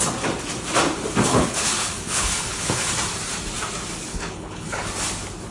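Soft, irregular wiping and squishing strokes as foamy shaving-cream slime mixture is scraped off into a bowl, fading out toward the end.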